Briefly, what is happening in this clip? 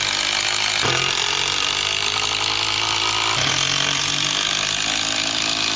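Cordless drill driving screws into wooden boards, running almost continuously.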